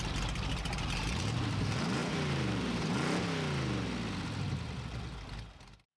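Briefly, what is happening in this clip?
Supercharged rat rod engine with a scoop-topped blower.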